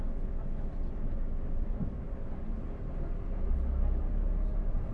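Scania K360 bus's diesel engine heard from inside the cab as the bus rolls slowly: a steady deep rumble that swells briefly about four seconds in. A short click near the end.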